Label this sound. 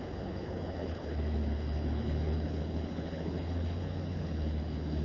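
engine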